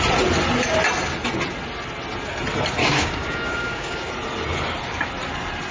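Injection moulding machine running through a moulding cycle on a four-cavity engine-oil cap mould: steady machine noise with a few clicks early, a brief loud rush of noise about two and a half seconds in as the mould opens, and a sharp tick near the end.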